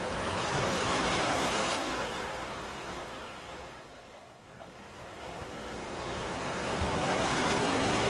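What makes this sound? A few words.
waves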